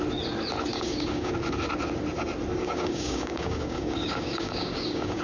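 Pen writing on a lined paper index card: faint irregular scratching and small squeaks of the nib over a low steady hum.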